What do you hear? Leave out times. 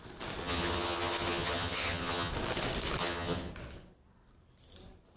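Crinkling and rustling of a snack wrapper being handled.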